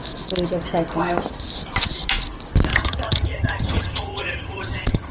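Irregular clicks, light knocks and short rustles of things being handled close to the microphone, with two sharper knocks about two and a half seconds in and near the end.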